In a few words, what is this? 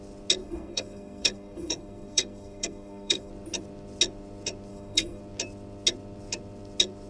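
clock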